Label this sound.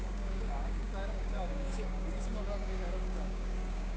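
crane engine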